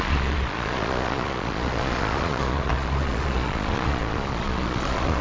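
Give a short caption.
Urban street traffic: a steady low rumble with cars swelling past a few times.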